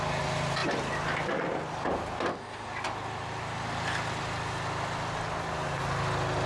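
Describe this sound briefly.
Daihatsu Hijet's 550cc engine idling steadily.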